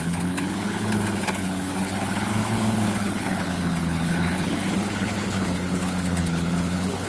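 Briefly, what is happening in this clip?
Jeep Grand Cherokee engine working under load as the SUV is driven through deep mud.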